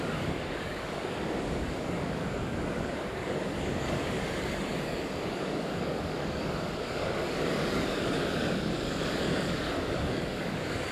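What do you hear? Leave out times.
Ocean surf breaking and washing over shoreline rocks, a steady noise that swells and eases, with wind buffeting the microphone.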